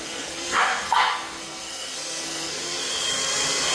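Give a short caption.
Handheld vacuum cleaner running with a steady whine.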